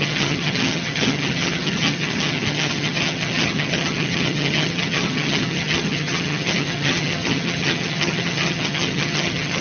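Dozens of large wooden box ratchets worked together, making a loud, continuous, dense wooden rattling that holds steady throughout.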